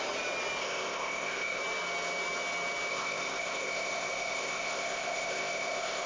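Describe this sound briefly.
Small electric pump running steadily, draining a water heater tank through a garden hose.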